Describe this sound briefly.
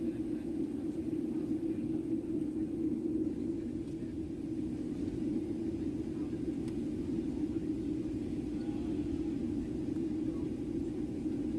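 Steady low drone of an airliner's jet engines heard from inside the cabin while the plane taxis.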